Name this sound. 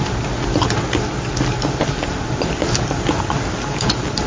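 eating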